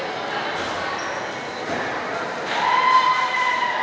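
Gymnasium din of voices and chatter with a ball bouncing. Near the end a steady held tone of about a second and a half rises above the rest.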